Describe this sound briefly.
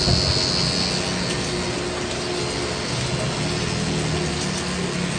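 Pen-style rotary tattoo machine running steadily, a continuous buzzing hum with hiss.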